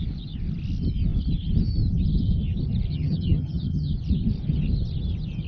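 Several songbirds singing at once: a dense chorus of quick chirping notes over a steady low rumble.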